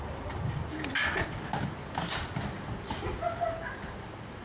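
Footsteps scuffing up concrete front steps and a house's front door being opened and shut: a series of knocks and clatters, the sharpest about a second in.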